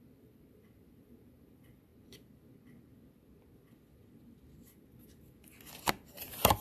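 Mostly quiet room tone, then near the end printed cardstock cards being handled against a wooden board: a short rustle with two sharp clacks.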